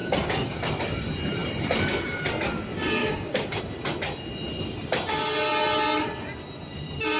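Passenger coaches rolling slowly over the level crossing, wheels clacking over the rail joints with a faint squeal. A WDM-3A diesel locomotive's horn then honks: a blast of about a second some four and a half seconds in, and a louder, longer blast starting near the end.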